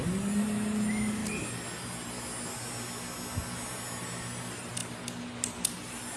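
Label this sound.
lice comb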